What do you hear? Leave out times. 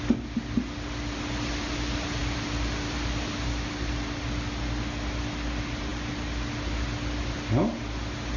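Steady hum and hiss of a running air conditioner.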